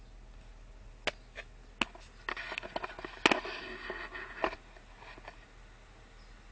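A run of sharp clicks and knocks with short rattles over a steady low hum, the loudest knock about halfway through, then only the hum.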